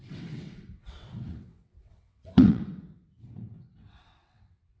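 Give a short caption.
A woman's heavy breathing, sighs and gasps in short bursts.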